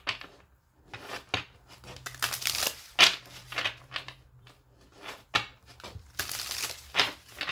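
A tarot deck being shuffled by hand and cut into piles on a wooden tabletop: a string of short, irregular card swishes and taps.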